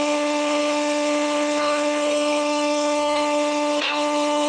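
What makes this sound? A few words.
hydraulic pump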